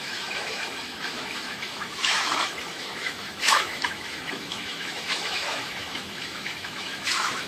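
Water splashing lightly: three short splashes, about one and a half, three and a half and six and a half seconds in, the middle one the loudest, over a faint steady wash of water.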